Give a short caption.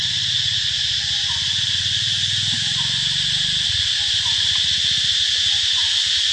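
Steady high-pitched drone of a forest insect chorus.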